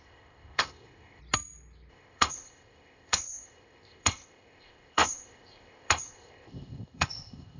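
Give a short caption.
Steel pipe stakes being hammered into the ground.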